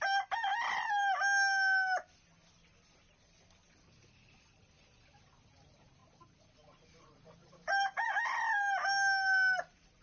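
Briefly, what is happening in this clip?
Rooster crowing.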